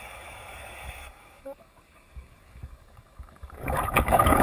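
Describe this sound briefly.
Scuba diver breathing slowly through a regulator underwater.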